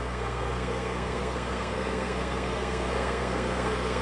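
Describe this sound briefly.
JCB backhoe loader's diesel engine working under load as it pushes dirt with the front bucket, its revs dipping briefly a few times and picking up again. It grows louder as the machine comes closer.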